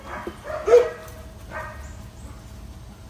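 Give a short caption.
A dog barking.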